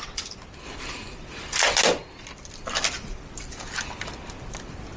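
Footsteps crunching on dry stalks and grit on a dirt floor: a few irregular crunches and clicks, the loudest about two seconds in.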